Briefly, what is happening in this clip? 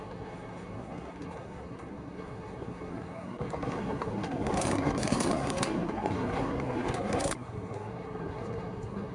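Car driving slowly on a gravel driveway, heard from inside the cabin.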